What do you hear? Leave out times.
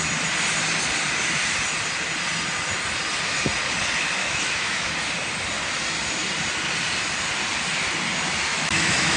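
Engines of business jets taxiing.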